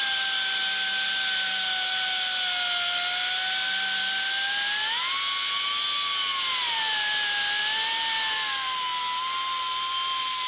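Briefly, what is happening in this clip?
Air-powered die grinder running at high speed as its bit cuts into a Mazda 13B rotary's cast-iron side housing to open up the intake port: a steady whine whose pitch sags and recovers as the bit bites.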